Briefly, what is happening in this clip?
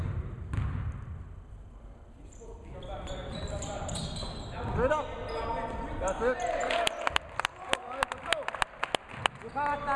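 A basketball bouncing and being dribbled on a hardwood gym floor, heard as repeated sharp knocks and thuds, with voices calling out in the gymnasium.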